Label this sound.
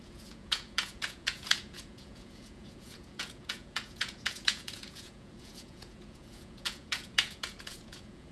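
playing cards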